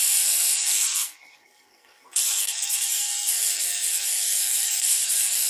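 Electric tattoo machine buzzing steadily. It stops about half a second in and starts buzzing again a second later.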